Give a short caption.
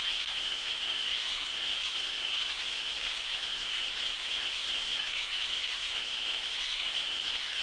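Steady rain falling on the surface of a pond, an even hiss of countless small drops.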